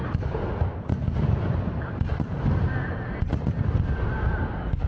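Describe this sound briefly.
Fireworks display.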